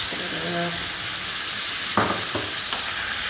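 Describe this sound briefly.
Pork pieces frying in oil in a wok, a steady sizzle, with a spoon scraping and stirring as chili paste is scraped from a mortar into the pan.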